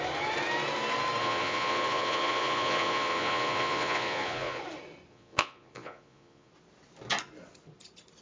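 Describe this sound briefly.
Singer sewing machine motor spinning fast to wind a bobbin.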